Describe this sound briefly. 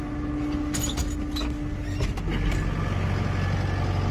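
Loader tractor's engine running, heard from inside the cab.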